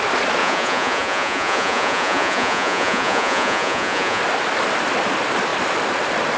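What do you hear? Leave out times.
Shallow, fast creek water rushing over rocks and riffles: a steady, even rush with no breaks.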